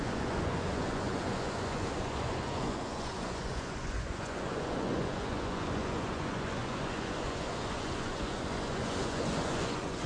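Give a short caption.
Ocean waves surging and washing over a rock ledge.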